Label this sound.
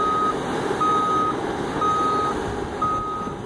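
track loader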